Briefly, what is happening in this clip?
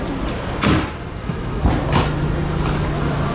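A handful of sharp knocks and clicks from work at a pineapple-cutting fruit stall.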